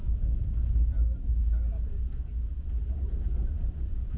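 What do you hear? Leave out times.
Steady low rumble of an ITX-MAUM electric train running at speed, heard from inside the passenger cabin, with a few light crackles from a plastic snack wrapper being handled.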